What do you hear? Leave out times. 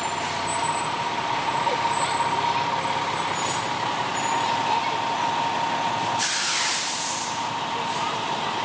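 Fire engine's diesel running in the station bay with a steady whine.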